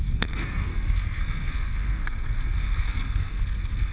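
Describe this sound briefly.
Wind buffeting the microphone with a low rumble, over the steady hiss of a snow tube sliding fast down a packed snow run, with several sharp knocks as it jolts over bumps.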